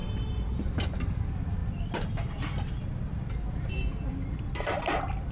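Steel ladle clinking against steel pots while pani puri is served: single sharp clinks about a second and two seconds in, then a quick cluster of louder clinks near the end, over a steady low background rumble.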